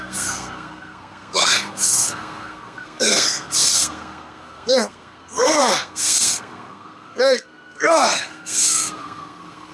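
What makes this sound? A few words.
breathing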